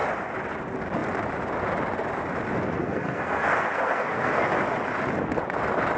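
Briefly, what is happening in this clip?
Skis sliding over groomed snow with wind rushing across a helmet-mounted camera's microphone: a steady hiss that swells a little a few times.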